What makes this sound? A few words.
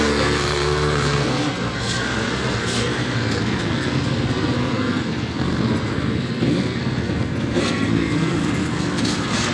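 dirt bike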